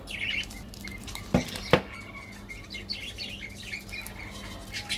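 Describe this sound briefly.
A plastic Snickers wrapper crinkling and rustling as it is handled and peeled open.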